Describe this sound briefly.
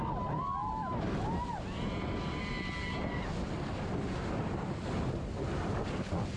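Wind blasting the microphone and sea water rushing and splashing under an inflatable ride boat at speed.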